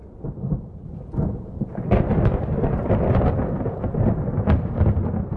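Thunder rumbling, swelling about two seconds in with sharp crackles, then dying away near the end.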